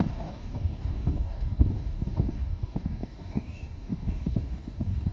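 A horse's hooves striking sand as it canters loose around an arena: a run of dull, low thuds, several a second.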